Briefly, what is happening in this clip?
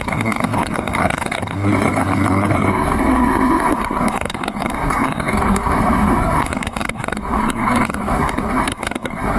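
Suzuki Hayabusa inline-four sport bike engine running at a steady moderate speed.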